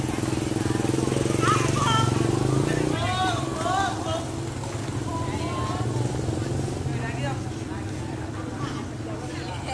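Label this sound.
motorcycle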